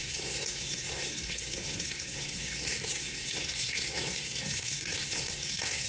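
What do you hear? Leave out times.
Rain pattering on a window pane: a steady hiss of many tiny drop taps.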